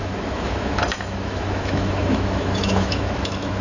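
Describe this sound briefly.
Small hammer striking steel carving punches into cowhide on a wooden block.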